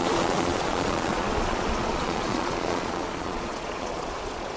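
Small waves washing and foaming over the rocks at the water's edge, a steady rush of water that eases slightly near the end.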